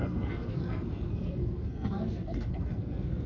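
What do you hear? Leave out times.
Steady low rumble of a Vande Bharat Express electric train running at speed, heard from inside the coach, with voices of other passengers faint in the background.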